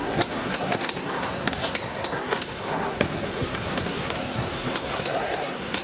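Food frying and sizzling in a hot pan while being stirred, with many quick sharp clicks of a utensil against the pan.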